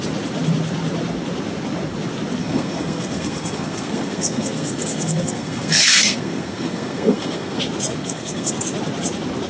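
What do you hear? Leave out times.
Black fine-line pen tip scratching faintly on a paper tile in short irregular strokes as small triangles are filled in with ink.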